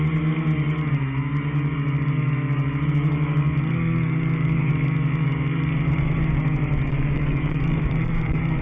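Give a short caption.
Aerosky quadcopter's electric motors and propellers running continuously, a loud steady buzzing hum whose pitch wavers slightly as the throttle shifts.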